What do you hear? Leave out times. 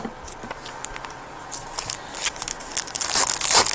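A hockey card pack's foil wrapper being torn open and crinkled by hand as the cards are pulled out.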